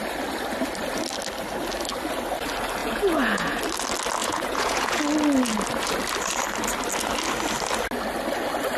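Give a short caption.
Wet handling of an opened freshwater pearl mussel: clusters of clicks as pearls are scooped and knock together, and a few short squelchy squeaks as hands work through the flesh, over a steady trickle of water.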